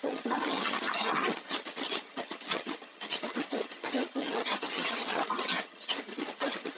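Fingers spreading damp, parboiled tapioca slices over a terry-cloth towel: faint, irregular scratching and patting of the slices and fabric.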